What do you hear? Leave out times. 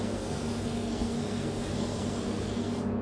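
Compressed-air hiss of a SATAjet X5500 RP spray gun laying on clear coat, in two trigger pulls.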